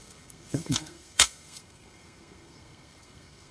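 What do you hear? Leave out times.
Close handling noise.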